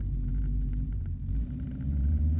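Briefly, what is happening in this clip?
Turbocharged 2.5-litre flat-four of a 2004 Subaru Forester XT, fitted with an Invidia G200 exhaust and a catted downpipe, revved repeatedly while parked; each rev rises and falls, and two reach higher.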